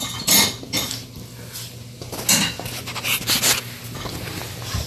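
Two dogs play-fighting at close range, a puppy and an older dog, with a few short, sharp scuffling and mouthing noises: the loudest about half a second in, more around two and a half and three and a half seconds.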